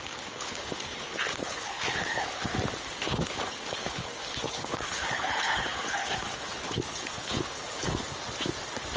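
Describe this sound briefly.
A rooster crowing several times.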